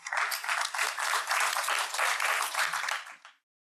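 Audience applause, dense clapping from many hands, starting just after the talk's closing thanks and stopping abruptly near the end.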